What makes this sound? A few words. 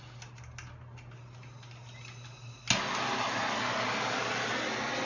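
blowtorch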